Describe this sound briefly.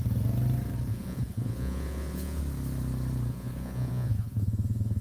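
ATV (four-wheeler) engine running as it is ridden, its pitch rising and falling with the throttle.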